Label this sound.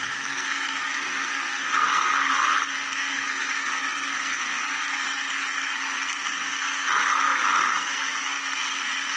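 toy motor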